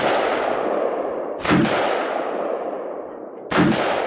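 AR-15 rifle in .223 fired three times, about two seconds apart. Each shot is followed by a long echoing tail.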